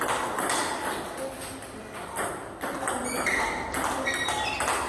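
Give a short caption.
Table tennis rally: the ball ticking off the rackets and bouncing on the table in a steady, continuous back-and-forth rhythm, as in a forehand-to-backhand down-the-line drill.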